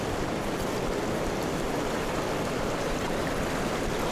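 Waves washing against the jetty's rocks: a steady rushing wash of surf.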